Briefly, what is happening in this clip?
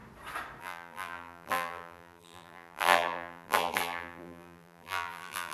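Hand sanding of a plaster ceiling moulding with sandpaper.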